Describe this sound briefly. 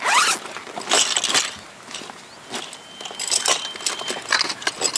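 Camping gear being handled: metal cot-frame and tent poles clicking and clinking as they are fitted and pulled out, and a nylon tarp and bag rustling.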